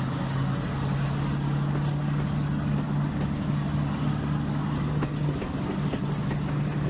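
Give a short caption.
A diesel locomotive running with a steady low engine note.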